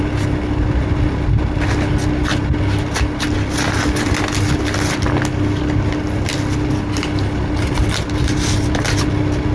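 Loose papers and envelopes rustling and crinkling in short crackles as a cat paws and noses through the pile, busiest through the middle, over a steady low hum.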